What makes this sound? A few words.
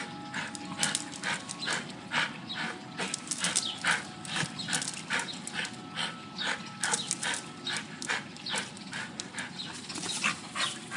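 dog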